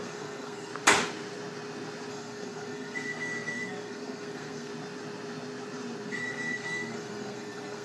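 Microwave oven beeping: two bursts of short, high beeps, one in the middle and one near the end, over a steady hum. A single sharp click comes about half a second in.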